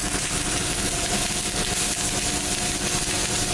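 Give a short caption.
Electric welding arc crackling and hissing steadily without a break, over a steady machine hum.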